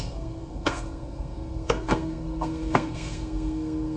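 A few light clicks and taps from handling a plastic jug of white paint, over a steady low hum and rumble.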